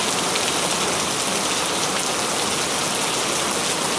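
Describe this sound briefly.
Steady rain: an even, unbroken hiss of falling rain that holds the same level throughout.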